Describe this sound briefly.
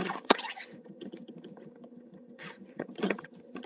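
Soft rustling and light thumps of a person doing push-ups on a carpeted floor, over a steady low hum.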